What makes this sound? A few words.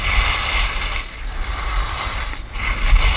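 skiing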